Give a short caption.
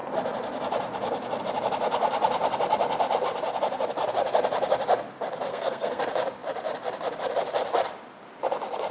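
Paintbrush bristles rubbing acrylic paint across a stretched canvas in continuous strokes: a scratchy rasp that stops briefly several times as the brush lifts off.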